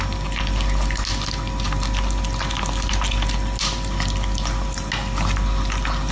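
A shih tzu, with a second small dog beside it, eating wet dog food: irregular wet smacks and small clicks of chewing, with one sharper click about three and a half seconds in.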